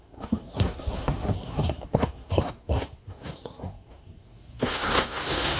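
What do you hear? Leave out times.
Bags being handled and rummaged through: scattered crackles and crinkles.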